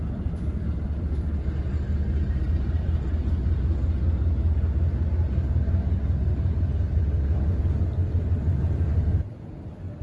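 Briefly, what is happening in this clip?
Freight train wagons loaded with shipping containers rolling slowly across a street level crossing.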